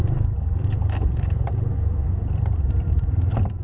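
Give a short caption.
Side-by-side UTV driving over a rough dirt trail: a steady low engine rumble with frequent short knocks and rattles from the bumpy ground.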